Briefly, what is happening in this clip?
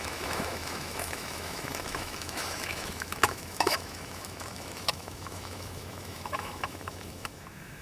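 A knife clicking and scraping against a small camp frying pan of sliced sausage and vegetables, over a steady faint crackle of the food cooking.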